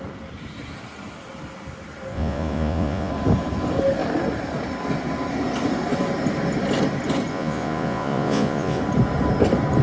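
Tatra T4D tram with a snowplough car coupled on, rolling past close by on street track. The running noise gets much louder about two seconds in and carries a thin steady whine, with a few sharp wheel clicks in the last few seconds.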